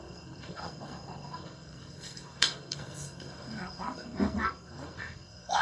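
Small plastic toys clicking and knocking as a child handles them on a wooden floor, with one sharp click about two seconds in; a child makes brief vocal sounds near the end. Crickets chirp steadily in the background.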